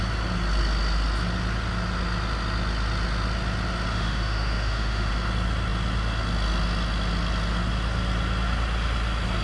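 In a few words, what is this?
crane engine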